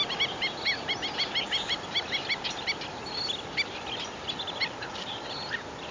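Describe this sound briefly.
A flock of black-necked stilts calling.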